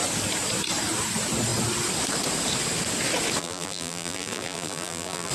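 Scattered sharp clicks and light rustling from a camouflage fabric pop-up blind being handled and set up on the ground. The loudest click comes about four and a half seconds in, over a faint steady high-pitched hiss.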